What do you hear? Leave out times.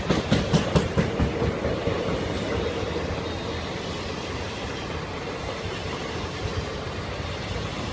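Passenger express coaches rolling slowly past.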